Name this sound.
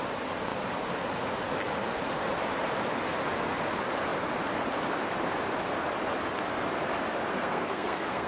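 stream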